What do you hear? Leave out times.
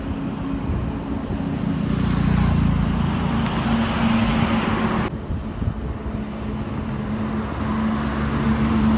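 Highway traffic of heavy diesel lorries: a steady low engine drone with tyre noise.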